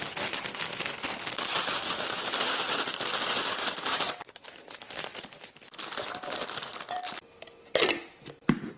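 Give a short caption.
Carrots and broccoli pouring out of bags and rattling into a glass chopper bowl.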